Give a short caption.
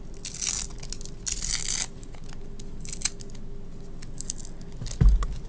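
Hands handling a braided custom keyboard cable.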